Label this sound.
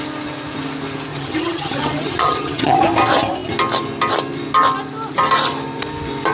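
stirring pan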